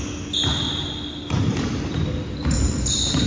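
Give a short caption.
Basketball being dribbled on a hardwood gym floor, its thumps echoing in the large hall, with many short high squeaks of sneakers on the court. A steady low hum runs underneath.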